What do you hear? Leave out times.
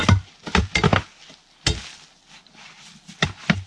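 Irregular knocks, thuds and scraping at a snowmobile's track and running gear as packed wet peat is cleared out of them. The knocks come in quick clusters of several strikes.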